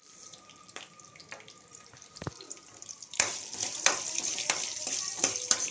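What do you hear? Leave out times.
Garlic cloves, small onions and red chillies frying in oil in a steel pan, sizzling while a metal spoon stirs and scrapes them.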